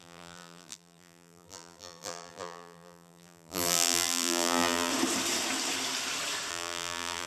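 A few sharp knocks, then a 2019 Gerber Ultra Flush pressure-assist toilet flushing: a loud rushing blast that starts abruptly about halfway through and eases slightly near the end.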